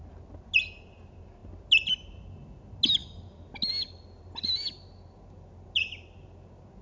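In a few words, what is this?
osprey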